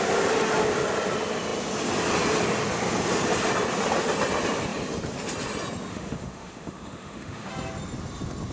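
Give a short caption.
Union Pacific 844's steam chime whistle sounds a chord in several blasts.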